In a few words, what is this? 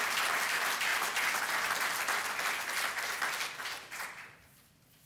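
audience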